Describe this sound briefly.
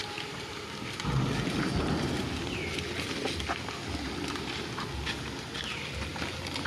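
Outdoor ambience: scattered small clicks and rustles in dry leaf litter.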